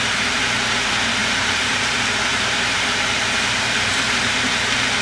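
Steady, even hiss of spaghetti squash and vegetables sizzling gently in a pan on the stove, with a faint low hum underneath.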